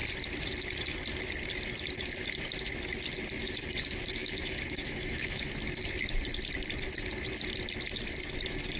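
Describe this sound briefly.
Water trickling down the stacked slate strips of a floor water-wall fountain: a steady, faint trickle with many small drips.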